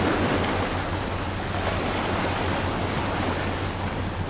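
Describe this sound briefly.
Water washing in waves, with wind gusting on the microphone in swells that rise and fall, over a steady low hum.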